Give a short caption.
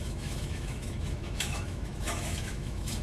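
Rustling and crinkling of artificial pine and glittery decorative picks being pushed into a centrepiece arrangement by hand, with a few light clicks.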